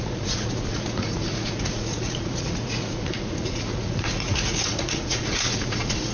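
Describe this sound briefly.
Scattered light clicks and taps from carbon-fibre drone frame plates and a battery strap being handled and fitted together on a silicone work mat, over a steady low hum.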